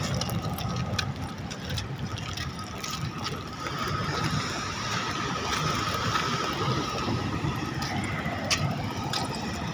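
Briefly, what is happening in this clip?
Surf breaking and washing over a rocky shore, a steady rushing that swells louder near the two-thirds mark.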